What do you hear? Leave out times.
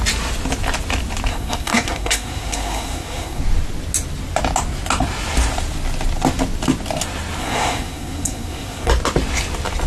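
Irregular small clicks and taps of a precision screwdriver backing the screws out of a laptop's bottom panel.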